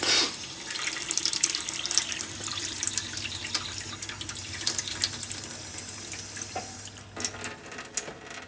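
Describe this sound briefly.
Water running from a kitchen tap into a stainless steel sink, splashing on the steel around the drain.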